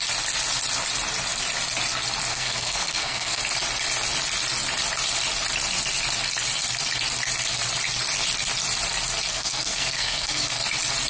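Masala-coated pomfret slices shallow-frying in hot oil: a steady sizzle with many small crackles and pops.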